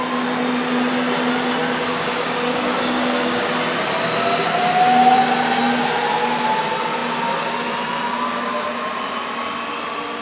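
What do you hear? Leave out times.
Regional electric multiple unit running past and accelerating, its traction motors giving a whine that rises steadily in pitch.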